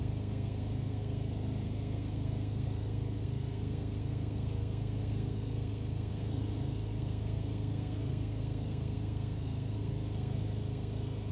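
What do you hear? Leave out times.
Towboat's engine running steadily under way, a low even drone, with the rush of the boat's wake and spray over it.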